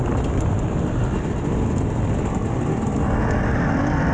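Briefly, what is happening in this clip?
TM 250 dirt bike engine revving on and off the throttle, under heavy wind rumble on a helmet-mounted microphone.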